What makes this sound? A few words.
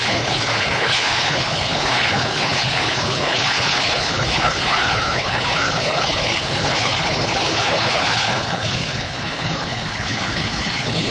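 turboprop airliner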